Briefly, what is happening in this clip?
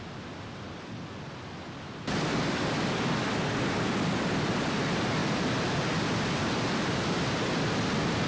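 Steady rushing wind with no gusts or other sounds.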